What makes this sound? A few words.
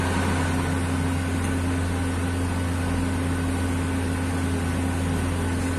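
motor hum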